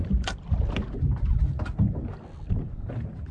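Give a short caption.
Wind buffeting the microphone and water sloshing against the hull of a drifting fishing boat.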